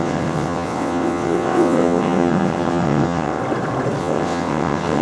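Indistinct chatter of several people's voices over a steady background hiss.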